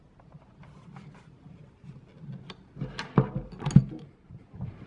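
Plastic body of a Gigaset DA610 corded desk phone being handled, turned over and set down on a wooden table. Light rustling gives way to a few sharp knocks of plastic on wood about three to four seconds in.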